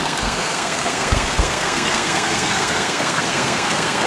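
Mountain stream running over boulders, a steady rush of water, with a couple of short low thumps about one and a half seconds in.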